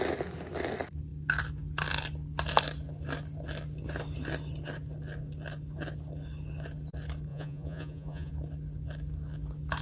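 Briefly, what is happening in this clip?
Close-up mouth sounds of someone biting into and chewing hard, crumbly chunks: a long run of sharp, irregular crunches.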